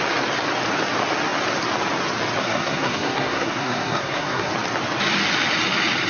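Steady rain falling on surfaces, an even hiss that grows a little brighter about four and a half seconds in.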